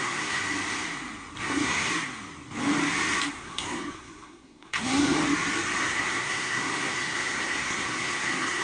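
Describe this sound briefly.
Countertop jug blender running steadily on a pink liquid mixture.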